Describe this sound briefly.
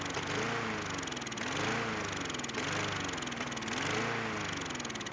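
Craftsman push mower's Briggs & Stratton engine running and surging.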